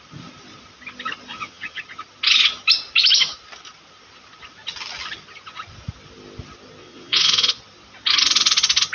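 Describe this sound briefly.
Stripe-throated bulbul calls from a caged decoy bird luring wild bulbuls: short chirps and rapid chattering phrases.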